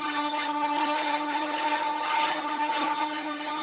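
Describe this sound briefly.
Electric orbital sander running at a steady speed, its pad grinding the paint off a vintage VW Beetle's steel decklid: a constant motor hum at one pitch over a rough sanding hiss.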